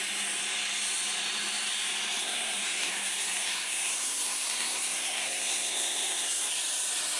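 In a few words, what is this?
helicopter engine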